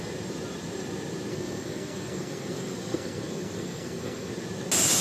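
Steady low rumble of jet aircraft noise on an airport apron. Near the end it cuts suddenly to much louder jet engine noise carrying steady whining tones.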